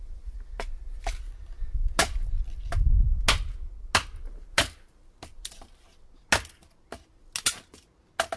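Cold Steel kukri machete chopping through a thin stick of light brush on a wooden chopping block: a rapid, irregular string of sharp chops, about one or two a second, with the blade biting into the block beneath.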